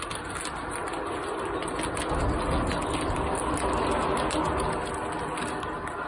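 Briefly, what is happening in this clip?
A guinea pig chewing fresh leafy greens: a faint, irregular run of small crisp clicks and crunches.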